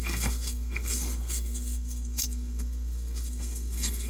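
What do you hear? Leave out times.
Hands handling trailer-wiring leads and connectors, with rustling and scattered sharp clicks from a hand wire-stripping tool, over a steady low hum.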